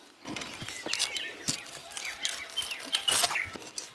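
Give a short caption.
Rustling, scraping and snapping of dry palm-fibre sheaths being cut and handled: a string of short sharp noises.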